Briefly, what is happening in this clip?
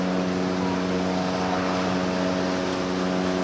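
Deep, steady blast of a large cruise ship's horn, held at one pitch: the long whistle signal sounded as the MSC Bellissima leaves its berth.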